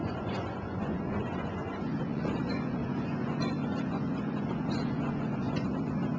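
An engine running at a steady speed, a low even drone that sets in about one and a half seconds in, over a constant noisy outdoor background.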